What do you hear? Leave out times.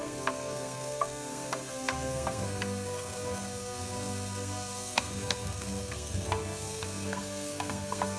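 Diced onion and garlic sizzling in hot oil in a nonstick pan, with a wooden spoon knocking and scraping against the pan as they are stirred.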